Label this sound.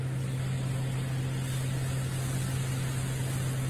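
hum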